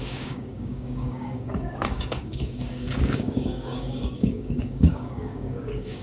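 Light clicks and rustles of a paper slip and a pen being handled, with two sharper clicks about two and five seconds in, over a steady low hum.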